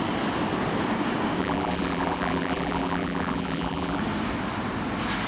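R160A subway train pulling out of an underground station and moving off into the tunnel: a steady rumble and clatter of steel wheels on the rails.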